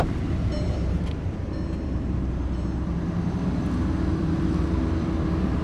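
2015 Volkswagen CC's 2.0-litre turbocharged four-cylinder idling steadily, with one sharp click about a third of half a second in as the hood release lever under the dash is pulled.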